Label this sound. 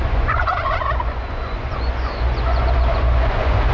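turkey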